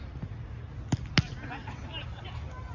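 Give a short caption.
A soccer ball kicked on artificial turf.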